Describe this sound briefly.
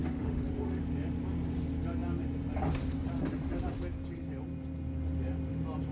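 Alexander Dennis Enviro 200 MMC single-deck bus heard from inside the passenger cabin while under way: a steady low engine and drivetrain drone whose tone rises and falls several times as the bus speeds up and slows.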